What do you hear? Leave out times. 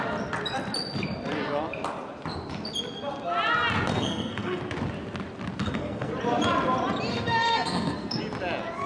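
Indoor basketball game in an echoing gym: a ball bouncing on the court, short high squeaks of sneakers on the floor, and players' voices.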